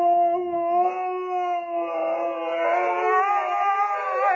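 Huskies howling: one long, steady howl, and about two seconds in a second, higher howl that wavers in pitch joins over it.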